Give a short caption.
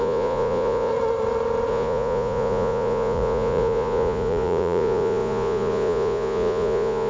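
ZMR250 mini quadcopter's brushless motors and propellers whining in flight, the pitch drifting up and down with the throttle. A thin, steady high-pitched tone sits above it.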